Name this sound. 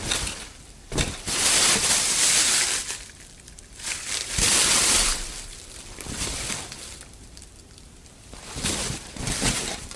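plastic bag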